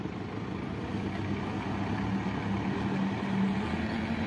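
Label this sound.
truck engine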